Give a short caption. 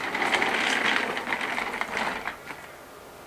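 Office chair rolled across outdoor paving.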